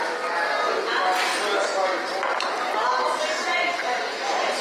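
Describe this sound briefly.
Background chatter of a busy restaurant dining room.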